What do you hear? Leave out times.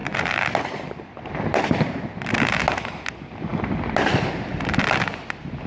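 Fireworks going off overhead: a steady stream of sharp bangs and pops.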